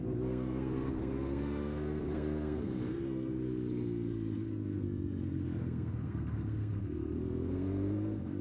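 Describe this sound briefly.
Four-stroke single-cylinder pit bike engine under way, revving up and falling back again and again as it pulls through the gears.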